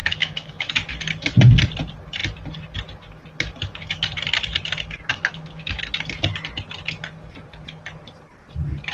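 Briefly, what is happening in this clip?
Fast typing on a computer keyboard in several bursts of quick key clicks.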